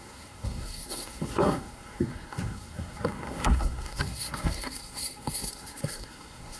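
Footsteps of the person filming, walking out of a shed onto dry dirt and pine litter: irregular knocks and crunches about one or two a second, with a faint high chirring in the background.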